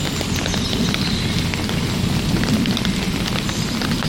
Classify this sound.
Soundscapes > Nature